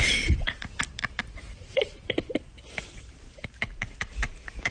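Pet raccoon chittering: a quick irregular run of short, sharp clicks and brief chirps, with a short rustle at the start.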